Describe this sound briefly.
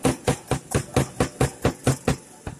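Quick run of sharp knocks on a hard surface.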